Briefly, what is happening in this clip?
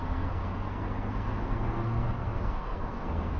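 City traffic noise heard from a fixed-gear bicycle riding through the streets, a steady low rumble under it.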